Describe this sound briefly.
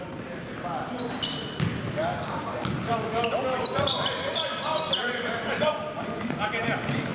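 Live basketball game in a large gym: the ball bouncing on the hardwood amid players' indistinct calls and shouts, all echoing in the hall.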